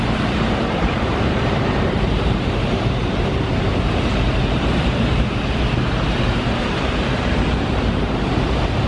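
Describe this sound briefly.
Steady drone of heavy diesel machinery running, with a low engine hum over a wash of site and traffic noise.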